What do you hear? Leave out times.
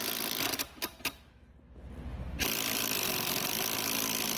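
Impact wrench running on a two-jaw puller's forcing screw, pulling the front ball bearing off a 15 hp electric motor's shaft.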